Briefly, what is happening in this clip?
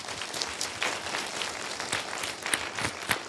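Audience applauding: many hands clapping together in a steady, dense patter that starts suddenly.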